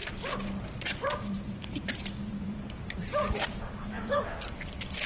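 A dog barking in short single barks, about five of them spread unevenly, with sharp clicks and knocks between them.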